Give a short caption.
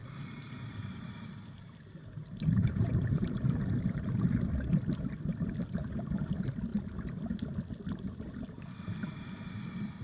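Scuba diver breathing through a regulator underwater.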